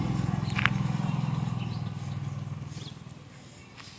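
A motor vehicle's engine running with a steady low hum, fading away over the second half as it moves off. A single sharp clink sounds just under a second in.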